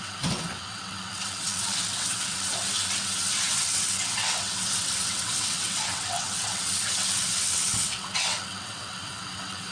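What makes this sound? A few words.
water tap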